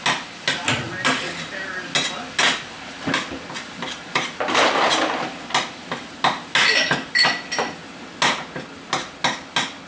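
A spatula knocking and scraping against a frying pan as ground turkey is chopped up and stirred while browning: irregular sharp taps, one to two a second, with a longer scrape about four and a half seconds in.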